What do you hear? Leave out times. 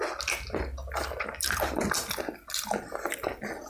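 Close-miked wet chewing and lip-smacking of a person eating chicken biryani by hand, a quick run of many small smacks and clicks, with fingers squishing and mixing the rice on a paper plate.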